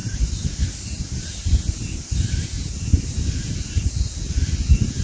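Wind gusting on the microphone with an uneven low rumble, over faint high chirps or fizzing that recur about once a second from the mudflat surroundings.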